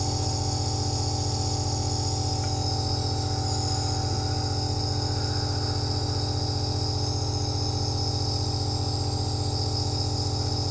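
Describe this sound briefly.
Compressor nebulizer running steadily: a low motor hum under a high hiss of air and medicine mist through the mask.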